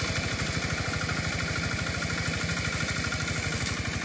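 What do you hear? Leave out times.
Self-propelled reaper binder's engine running steadily under load as the machine cuts standing grain, with a fast, even pulse.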